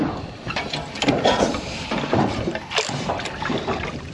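Water lapping and splashing against the side of a small boat, with wind and a few scattered light knocks.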